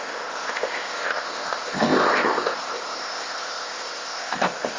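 River water rushing and lapping along the hull of a wooden canoe being poled upstream. A louder splash comes about two seconds in, and a short knock near the end.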